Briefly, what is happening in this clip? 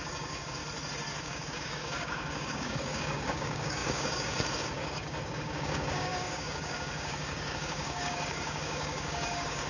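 Homemade bandsaw mill running steadily while its blade rips a dry acacia plank lengthwise, a constant machine hum under the cutting noise.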